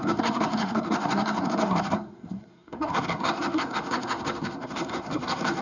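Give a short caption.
Scratchcard latex being scratched off in quick, continuous rasping strokes.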